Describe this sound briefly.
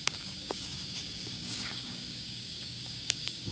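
Handling noise in a truck's engine bay: scattered sharp clicks and taps, a dozen or more, irregularly spaced, over a steady high-pitched hiss.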